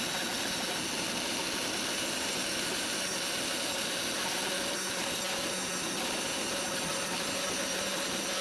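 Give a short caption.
VEVOR S3018 Pro desktop CNC engraver running while it engraves wood: its spindle motor gives a steady, even whirring hiss with faint constant tones.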